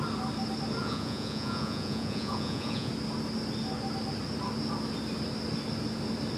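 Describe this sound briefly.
Outdoor ambience: a steady high-pitched insect drone over a low steady hum.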